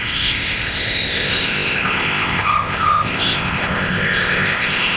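Auto-rickshaw engine idling steadily with a low rumble amid street traffic; a couple of short high beeps sound around the middle.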